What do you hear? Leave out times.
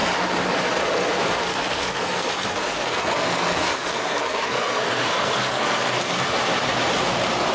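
Homemade toy-train dump station at work.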